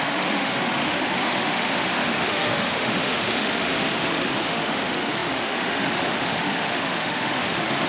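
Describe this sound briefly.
Ocean surf: a steady, rushing wash of breaking waves.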